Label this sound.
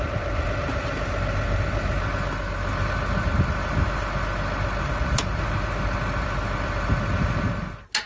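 engine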